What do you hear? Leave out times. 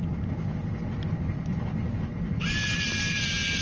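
Small electric mini screwdriver driving a tiny screw into a carbon-fibre duct ring.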